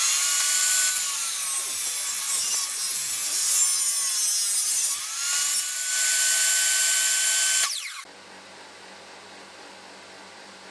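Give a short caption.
Trim router clamped upside down in a vise, running with a steady high whine as wooden strips are fed over its bit to round their edges. It makes two long passes with a short pause between them. Before it starts there are a few light knocks and taps of wood being handled.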